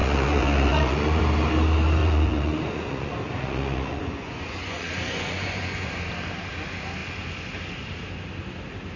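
Coach bus diesel engine running with a strong, steady low hum as the bus pulls away, dropping off sharply about two seconds in. Steady road traffic noise remains after it.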